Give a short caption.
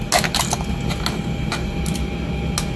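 Irregular sharp clicks and snaps as fingers handle a hard PLA 3D print and pick thin leftover support strands off it, heard over a steady low hum.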